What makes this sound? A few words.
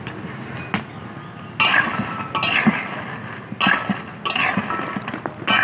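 spatula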